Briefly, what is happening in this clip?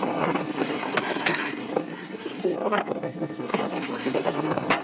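Quad bike engine running, heavily buffeted by wind rumble on the microphone, with frequent sharp pops and crackles.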